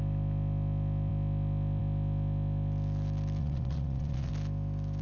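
Steady, deep high-voltage electrical hum made of many evenly spaced tones, like a humming transformer. A couple of sharp crackles come right at the start, and a faint crackle joins in over the second half.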